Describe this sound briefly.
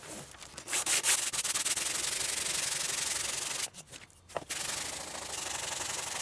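A wooden box being hand-sanded with an abrasive sanding sponge.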